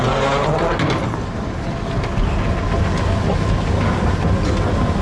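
Escalator running, a steady low mechanical rumble with a faint steady hum, and a single sharp clack a little over half a second in.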